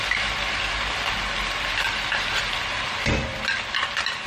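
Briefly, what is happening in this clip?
Ground beef and pork sizzling steadily in a pot, with a metal spoon clicking and scraping as it digs tomato puree out of a small tin can.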